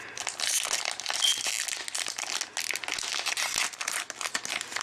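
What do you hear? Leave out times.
Foil Pokémon card booster pack wrapper torn open and crinkled by hand.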